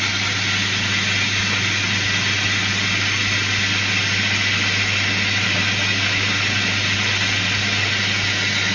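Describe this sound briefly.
Hotpoint front-loading washing machine running with its drum turning.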